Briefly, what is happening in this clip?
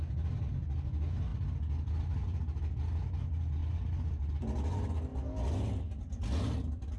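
Drag race car's engine idling steadily, heard from inside the cockpit, with the driver's muffled talk over it.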